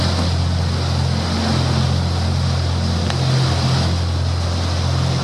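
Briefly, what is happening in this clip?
A steady low engine drone under rushing wind and water noise.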